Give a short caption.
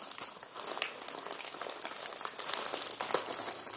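Packaging crinkling and rustling as it is handled after being cut open: a run of irregular crackles.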